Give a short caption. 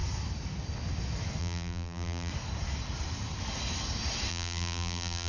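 Union Pacific freight train rolling through a curve, its steel wheels squealing against the rails in steady high tones over a low rumble.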